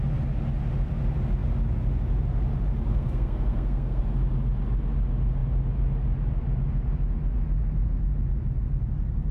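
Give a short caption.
A ferry's engines running with a steady low hum, several even tones under a rushing noise, heard from the open deck.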